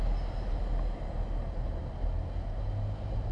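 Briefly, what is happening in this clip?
Diesel multiple unit pulling out of the station.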